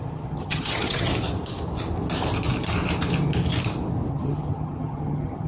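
Knife sliding under squares of soft burfi and scraping on the baking paper lining the tray, with the paper rustling: a quick run of short, crisp scratches for about three seconds, starting about half a second in.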